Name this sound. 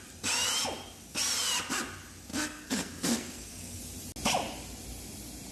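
air drill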